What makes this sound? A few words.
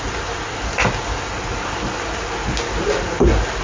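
spoon on pan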